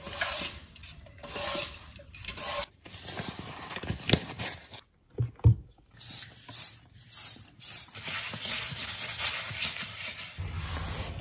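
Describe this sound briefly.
Cleaning sounds in a string of short takes: a sponge scrubbing and rubbing on ceramic floor tiles in long strokes, broken by pauses and a few knocks.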